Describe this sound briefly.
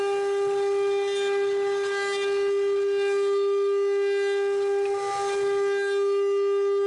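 CNC router spindle whining at a steady high pitch while its bit carves a square wooden blank on a rotary axis, with bursts of cutting noise as the bit bites into the wood.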